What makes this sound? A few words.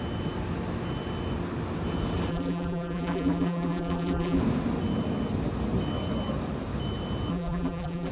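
backup alarm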